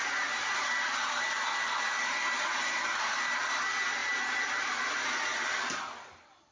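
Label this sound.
hair dryer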